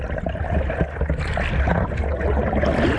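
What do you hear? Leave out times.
Stream water rushing and gurgling as picked up by a camera held underwater, with knocks and scrapes from handling among the rocks.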